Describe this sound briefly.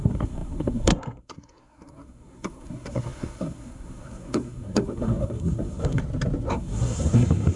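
Screwdriver scraping, clicking and knocking against the plastic retaining tab of a Jeep TJ heater blower motor as it is pried at under the dash, with rustling between the clicks.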